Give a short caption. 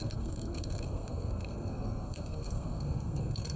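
Wood fire crackling in a fireplace, with frequent sharp pops and snaps at irregular moments over a steady low rumble of wind.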